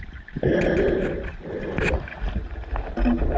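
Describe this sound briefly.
Muffled underwater sound picked up by a camera held just below the surface: irregular water sloshing and gurgling against it, with many sharp clicks and knocks.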